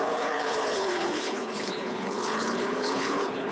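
NASCAR Nationwide Series stock car V8 engines running, their pitch sliding up and down as the cars pass and change speed.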